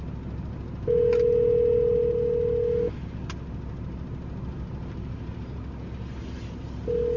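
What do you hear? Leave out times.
Ringback tone of an outgoing phone call.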